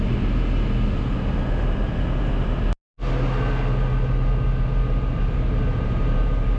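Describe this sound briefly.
Case IH CS 86 tractor engine running steadily at road speed, heard from inside the cab, a constant drone with the tyres on the road.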